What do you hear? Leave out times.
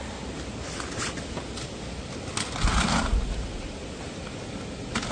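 Scattered light clicks and rustles of hands handling cooking gear.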